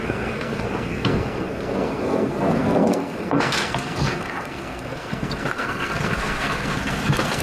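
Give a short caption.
Steady bubbling of pots on the stove as pork leaf fat melts in a stainless steel bowl set over boiling water, with a wooden spoon stirring the soft fat and knocking against the bowl now and then.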